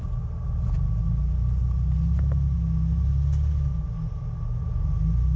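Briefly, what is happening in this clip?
Jeep Wrangler engine running at a low, steady rumble as the Jeep crawls over granite boulders, easing off briefly a few times.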